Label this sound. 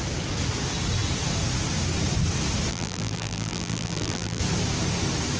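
background noise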